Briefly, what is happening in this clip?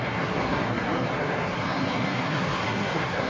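HO scale model double-stack well cars rolling along the track: a steady rumble of small wheels on rail.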